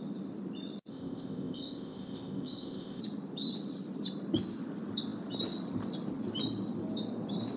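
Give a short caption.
Juvenile bald eagles' high, whistled food-begging calls.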